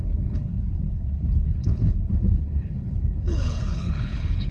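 Steady low rumble of a car's engine and road noise heard inside the cabin while driving slowly. About three and a half seconds in, a brief hissing sound falls in pitch.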